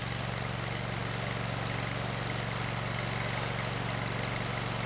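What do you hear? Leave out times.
Engine of a Toro Multi-Force stand-on mower idling steadily, just after starting.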